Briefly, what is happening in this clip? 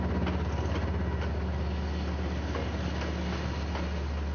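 Amtrak California F59PHI diesel locomotive and its bilevel passenger cars passing at speed. The locomotive's diesel engine gives a steady low drone, with a steady high whine above it and light wheel clicks over the rail joints.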